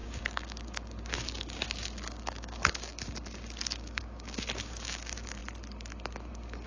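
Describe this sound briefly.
White plastic bubble mailer crinkling and rustling as it is handled and pulled open, with many irregular sharp crackles.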